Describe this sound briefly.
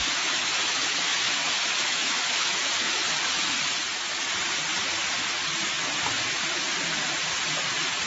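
Three-tiered waterfall falling onto rock and into a pool.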